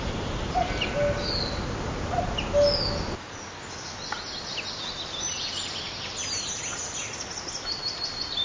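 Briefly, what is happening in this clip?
Woodland birdsong.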